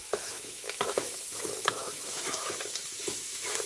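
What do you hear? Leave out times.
Wooden spoon stirring and scraping diced sausage, bacon and onion frying in a pan, with many short knocks against the pan over a light sizzle.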